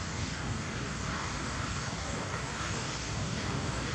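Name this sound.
ambient noise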